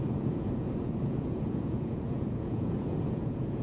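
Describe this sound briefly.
Steady roar of airflow and engines heard inside the cabin of an Airbus A350-900 during descent and final approach.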